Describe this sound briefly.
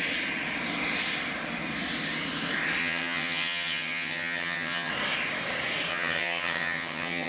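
Embraer Phenom business jet's twin rear-mounted turbofan engines running at taxi power, close by. A steady jet whine, with high tones that drift slowly in pitch.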